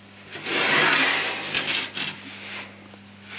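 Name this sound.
sliding glass door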